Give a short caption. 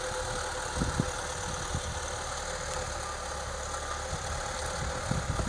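Lada Niva's engine running at low revs as the 4x4 crawls over a gravel mound, its note rising and falling a little, with a few scattered clicks.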